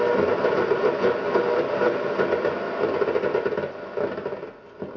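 Shortwave static and interference from the speaker of a 1977 JVC RC-443JW radio cassette recorder as its dial is tuned across the shortwave band, a rough steady noise that drops away about four seconds in.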